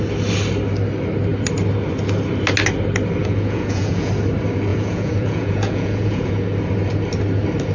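Light clicks and taps of gel pens being handled and put down on a desk, the loudest cluster about two and a half seconds in, over a steady low hum.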